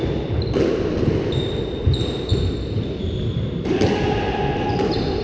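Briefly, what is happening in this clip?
Squash rally: the rubber ball cracking off rackets and the court walls at an irregular pace, with short high squeaks of court shoes on the wooden floor, echoing in the enclosed court.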